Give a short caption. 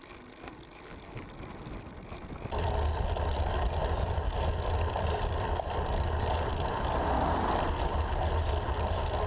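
Wind and road noise on the microphone of a camera riding on a road bicycle.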